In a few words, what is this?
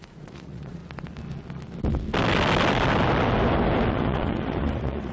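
explosion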